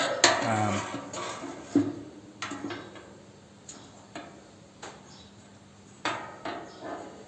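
Steel bar knocking and scraping against a steel frame as it is shifted into place by hand: a series of irregular light metallic clinks, some ringing briefly.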